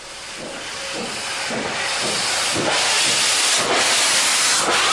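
Chesapeake & Ohio 614, a Lima-built 4-8-4 steam locomotive, blowing steam from its open cylinder cocks as it gets moving. The steady hiss grows louder, with brief dips about once a second in the second half.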